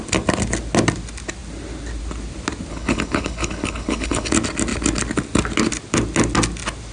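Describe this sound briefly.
Pressed eyeshadow being scraped out of a palette pan with a small metal tool: rapid scratchy clicking in two long spells, with a few separate knocks and handling sounds before it.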